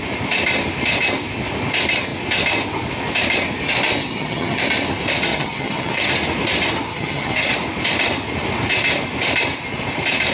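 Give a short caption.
Passing Indian Railways LHB passenger coaches at speed: a steady rush of wheels on rail with a regular clickety-clack as wheelsets strike the rail joints, the strikes coming close together in pairs and groups.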